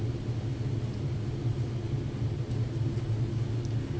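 Steady low background hum with no clear events.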